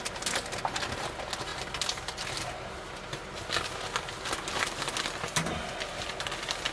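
Plastic bag crinkling and rustling in the hands as a pizza is pulled out of it, with dense, irregular crackles.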